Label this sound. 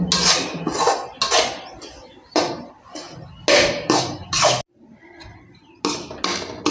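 spoon in pan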